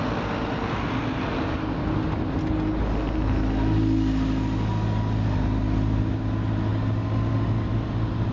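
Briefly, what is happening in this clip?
City street traffic: buses and other road vehicles passing at close range, tyres and engines.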